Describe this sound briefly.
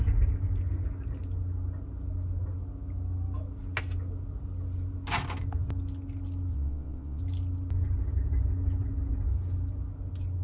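Steady low droning hum with a constant tone above it, pulsing gently in loudness. A few short clicks and rustles as disposable chopsticks stir noodles and vegetables in a plastic bowl.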